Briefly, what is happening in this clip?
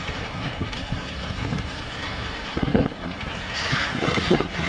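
Wheels of a slow freight train's multi-bogie heavy-load wagon rolling and clattering over the track.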